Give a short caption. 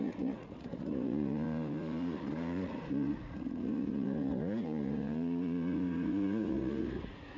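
KTM dirt bike engine being ridden hard on a trail, its pitch climbing and dropping over and over with the throttle and gear changes.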